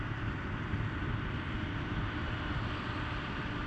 Green Ln, Malton, UK - muck spreading ...
muck spreading ... two tractors at work ... dpa 4060s in parabolic to MixPre3 ... bird calls ... red-legged partridge ... pheasant ... meadow pipit ... crow ...